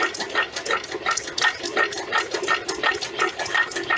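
Homemade alpha-type Stirling engine generator running steadily, its mechanism clicking in an even rhythm of about four beats a second.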